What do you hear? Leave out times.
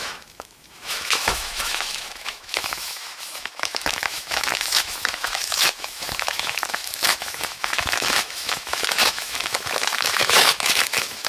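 A white paper shipping envelope being torn open and crinkled by hand.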